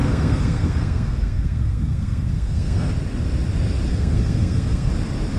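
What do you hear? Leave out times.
Surf breaking and washing up the beach, with wind buffeting the microphone.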